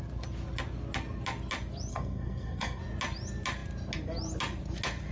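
Repeated sharp knocks of a long bar jabbed down at the foot of a wooden post, tamping the backfill to set the post, in runs of about two to three strikes a second beginning about half a second in. A bird gives short rising chirps now and then.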